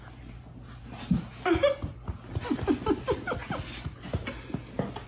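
Labrador retriever puppies whimpering: a quick run of short squeaks, each falling in pitch, mostly in the middle of the stretch, over a steady low hum.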